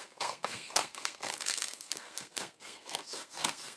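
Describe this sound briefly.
Brown paper parcel wrapping and plastic crinkling and tearing as the parcel is cut open with scissors and unwrapped.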